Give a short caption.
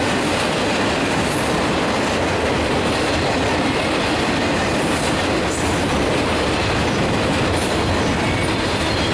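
Freight train of flatcars loaded with long welded rail rolling past: steady noise of steel wheels on the rails, with brief high-pitched squeaks now and then.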